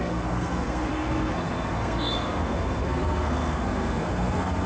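Street traffic: passing vehicles' engines and tyre noise on the road, with a heavier engine growing louder near the end as a box truck drives by.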